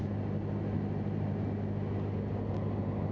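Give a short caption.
Light aircraft's piston engine and propeller droning steadily, heard from inside the cockpit, with a low, even hum.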